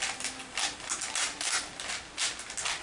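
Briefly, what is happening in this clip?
A 3x3 speedcube being turned at speed.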